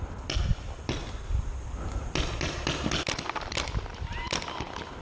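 Paintball markers firing: about nine sharp pops at uneven intervals, several in quick succession around the middle.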